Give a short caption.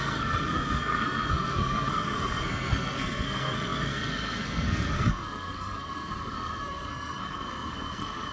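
Steady outdoor background noise with a continuous high-pitched drone.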